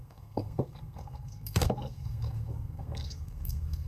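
Close-miked chewing of tender, juicy fried chicken meat by two people: soft wet mouth sounds and small lip smacks, the sharpest about two seconds in, over a steady low hum.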